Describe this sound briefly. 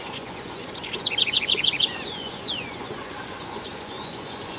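Small songbirds singing in repeated bursts: high, rapid trills and quick falling notes, phrase after phrase.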